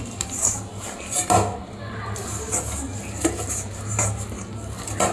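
Hands kneading soft, oiled pizza dough in a stainless steel bowl, with a few sharp knocks against the bowl: the loudest about one and a half seconds in, and two quick ones near the end.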